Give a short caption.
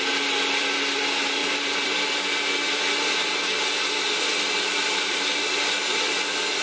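Electric mixer grinder motor running at full speed with a steady, even hum, grinding onion, dried and green chillies, ginger and garlic into a paste.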